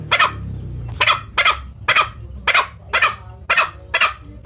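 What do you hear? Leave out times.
Green junglefowl calls used as a hunting lure.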